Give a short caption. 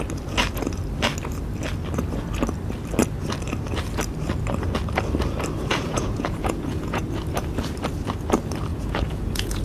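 Close-miked chewing and biting of meat-filled murtabak, with many small crunches of its crisp pan-fried crust and wet mouth clicks.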